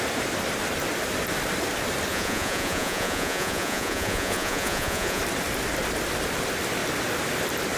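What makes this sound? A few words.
river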